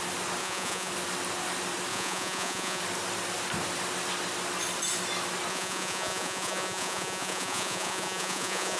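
Steady, dense hiss of heavy rain on a metal roof, with a faint low hum under it and a single light click about four and a half seconds in.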